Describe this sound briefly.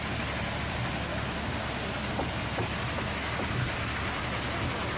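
Water rushing steadily down the chute and splashing through the turning horizontal water wheel (kvernkall) beneath a small grain mill, with spray falling onto the rocks.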